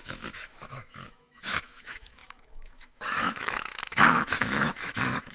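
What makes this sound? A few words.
dog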